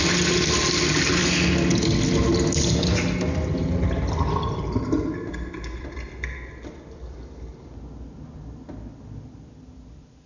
Sound effects > Objects / House appliances
WATRPlmb-Distant Sink, Turn On, Run, Off, Drain Nicholas Judy TDC
A sink turning on, running, turning off and draining in distance.